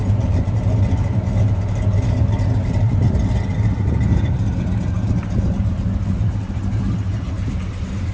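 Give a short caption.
The 502 cubic-inch big-block V8 of a 1972 Chevrolet Chevelle idling steadily through upgraded headers and dual exhaust.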